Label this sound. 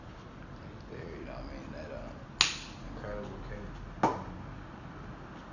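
impact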